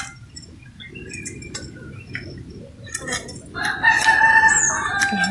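A rooster crowing once, a long held call of nearly two seconds starting about three and a half seconds in, with a few faint taps before it.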